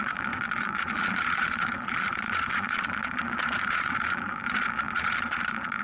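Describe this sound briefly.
Wind and road noise on a camera mounted on a racing bicycle riding at speed in a bunch. A steady hum is peppered with constant small rattling clicks from the road surface.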